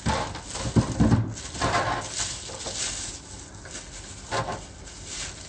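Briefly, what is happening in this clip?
A plastic trash bin being handled while a plastic liner is put in: rubbing and knocking.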